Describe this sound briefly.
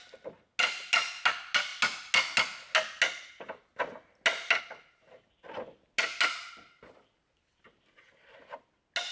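Hand saw cutting through bamboo with quick back-and-forth strokes.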